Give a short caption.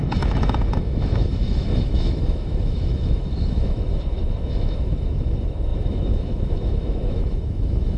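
Airflow in flight buffeting the microphone of an action camera on a selfie stick during a tandem paraglider flight: a steady low rumble of wind noise.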